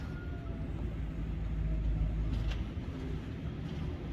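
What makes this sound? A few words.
diesel engine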